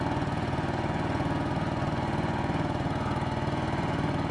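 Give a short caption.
Single-cylinder diesel engine of a two-wheel walking tractor running steadily at an even speed while the tractor drives a loaded trailer through deep, sticky paddy mud.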